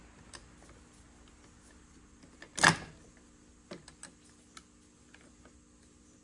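Light metallic clicks and one louder clunk about two and a half seconds in, with a few more small knocks after it, as the brushes and end housing of an old GM starter motor are worked into place over the armature.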